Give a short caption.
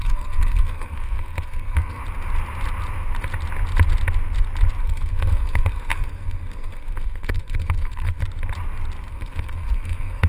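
Mountain bike descending a rocky dirt singletrack, heard from a helmet camera: constant wind buffeting on the microphone, with tyre noise on dirt and frequent rattles and knocks as the bike rolls over rocks and roots.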